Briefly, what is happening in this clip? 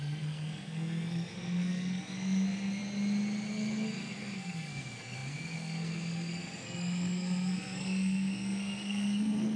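BMW E92 M3's S65 V8, breathing through a Macht Schnell intake, test pipes and a Supersprint rear exhaust section, revving on a chassis dyno.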